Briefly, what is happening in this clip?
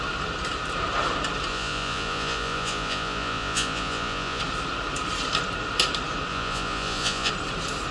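Steady hum inside a stationary city bus.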